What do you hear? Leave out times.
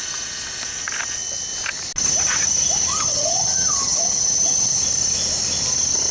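Forest ambience.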